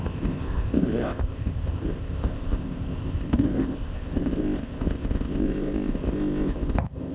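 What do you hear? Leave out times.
Dirt bike engine ridden hard, its pitch climbing and falling again and again as the throttle is opened and closed.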